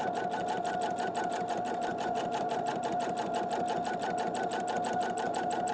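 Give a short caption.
Domestic sewing machine doing free-motion quilting.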